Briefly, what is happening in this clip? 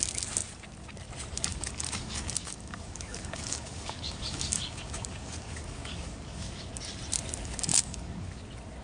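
Live freshly netted fish flopping on grass and against a wet cast net: irregular quick slaps and rustles.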